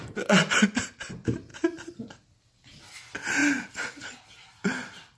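Breathy chuckles and heavy breathing, in short irregular bursts with a few clicks, from a boy whose mouth is burning from spicy noodles.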